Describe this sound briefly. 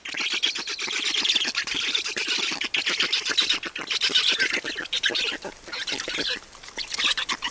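A brood of black stork nestlings begging for food all together in a continuous, rapid raspy chatter while an adult feeds them at the nest.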